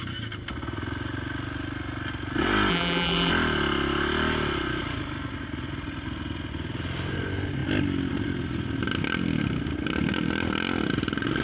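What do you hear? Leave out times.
Honda TRX450 ATV's single-cylinder four-stroke engine running and revving as the quad is ridden over a dirt trail.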